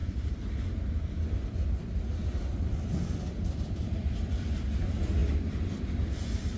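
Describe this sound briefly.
Freight train cars, mostly covered hoppers, rolling steadily past close by: a continuous low rumble of steel wheels on rail with clattering wheel sets.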